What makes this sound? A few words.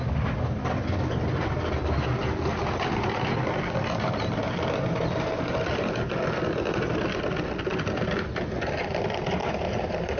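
boat engine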